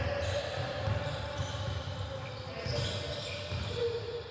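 Basketball being dribbled on a hardwood gym court, a series of irregular thuds, along with players' footsteps.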